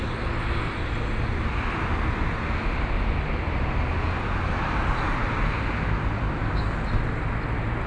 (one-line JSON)
{"title": "Zhongyang Rd., Ji'an Township - walking on the Road", "date": "2014-02-24 10:48:00", "description": "walking on the Road, Environmental sounds, Traffic Sound\nBinaural recordings\nZoom H4n+ Soundman OKM II", "latitude": "23.99", "longitude": "121.59", "timezone": "Asia/Taipei"}